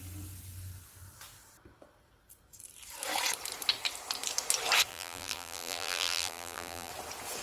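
Hot oil sizzling and crackling as flour-slurry-coated samosa pinwheels deep-fry in a pan, starting about three seconds in after a nearly silent moment.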